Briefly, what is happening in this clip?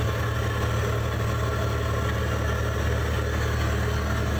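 A fishing boat's engine running with a steady low drone.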